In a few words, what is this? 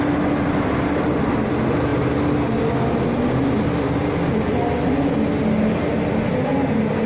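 passenger train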